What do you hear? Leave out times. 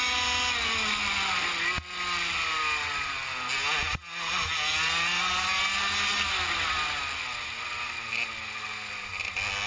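Kart engine heard from on board, its pitch climbing as it revs out and dropping as it slows for corners, several times over, with a few brief knocks.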